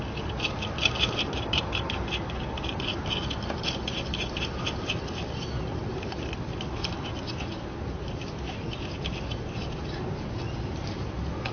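Small irregular clicks and scratches of hands handling hardware: fingers working the nuts and wire ends on terminal bolts set through a clear acrylic plate. The clicks are thickest in the first half and sparser later, over a low steady background noise.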